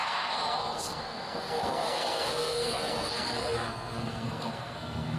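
Steady rumble and hiss of motor-vehicle noise, with a faint hum that comes and goes in the middle.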